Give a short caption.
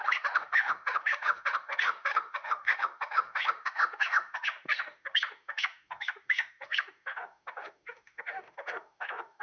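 Chukar partridge calling.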